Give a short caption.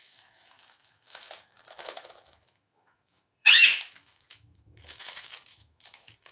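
Small plastic bags of diamond-painting drills crinkling and rustling in short, irregular bursts as fingers handle and open them.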